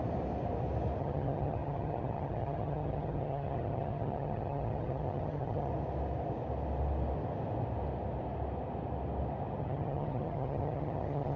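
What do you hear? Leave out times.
KTX high-speed train running at speed, heard inside a passenger car.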